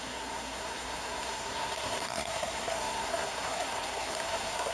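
Dodge Grand Caravan 3.8-litre V6 running steadily at idle, with a brief click about two seconds in.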